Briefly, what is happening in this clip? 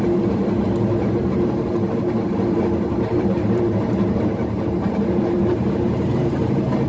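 A steady mechanical hum of unchanging pitch, with a few faint clicks.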